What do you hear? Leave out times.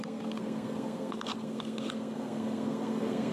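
Hydraulic excavator's diesel engine running steadily with a constant hum as it scoops wet soil and sludge and loads it into a dump truck. A few short high whines and scattered knocks of the working machinery come through.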